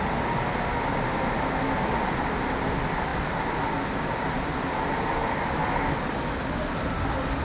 after a couple of hot days, it started to rain
The Hague, The Netherlands, 10 July 2010